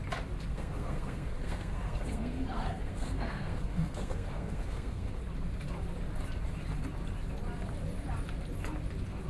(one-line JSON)
{"title": "Mackay Memorial Hospital, Taipei City - Collar counter drugs", "date": "2014-01-20 17:09:00", "description": "In the hospital, Collar counter drugs, Binaural recordings, Zoom H4n+ Soundman OKM II", "latitude": "25.06", "longitude": "121.52", "timezone": "Asia/Taipei"}